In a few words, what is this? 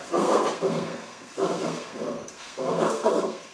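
puppy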